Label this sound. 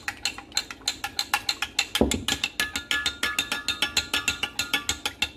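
spoon stirring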